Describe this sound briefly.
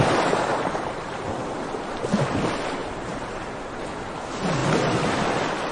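Ocean surf.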